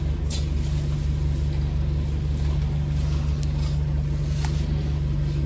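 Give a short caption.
Inside an Alexander Dennis Enviro400 hybrid MMC double-decker bus on the move: its series-hybrid diesel generator engine drones steadily at one low pitch, with scattered light clicks from the cabin.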